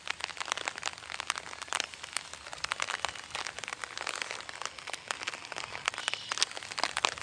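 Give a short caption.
Rain pattering on an umbrella held over the microphone: a dense, irregular crackle of drops.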